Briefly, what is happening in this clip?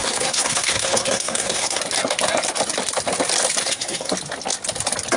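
Live pangasius catfish (patin) thrashing and slapping against each other and a plastic drum as they are tipped in from a net bag: a dense, irregular run of wet slaps and knocks.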